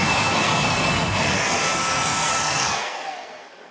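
Handheld leaf blower running at full power, a loud rush of air with a steady high whine, then switched off about three seconds in, its whine falling away as the motor spins down.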